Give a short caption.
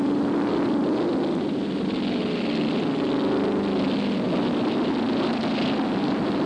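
Racing car engines running flat out, a steady drone of several engine notes over a hissy noise.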